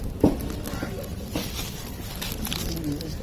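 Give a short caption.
Open wood fire crackling under a spit-roasted whole chicken, with scattered sharp pops.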